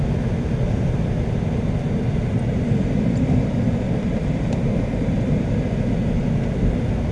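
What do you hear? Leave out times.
Steady low rumble of a car's engine and tyres, heard from inside the cabin while driving slowly.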